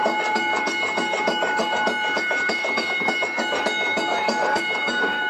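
A bell ringing continuously, its clapper striking rapidly over several steady ringing tones. The lowest tone drops out partway through and the ringing stops near the end.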